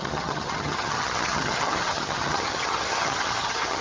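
Skis sliding over packed snow, a steady hiss.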